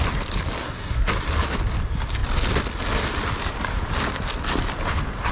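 Wind buffeting the microphone: a continuous rushing noise with a heavy low rumble that swells and eases in irregular gusts.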